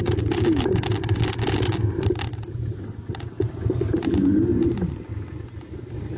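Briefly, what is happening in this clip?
Electric bike in motion: a motor whine that rises and falls in pitch as the speed changes, over a steady low rumble, with scattered knocks and rattles from the bike.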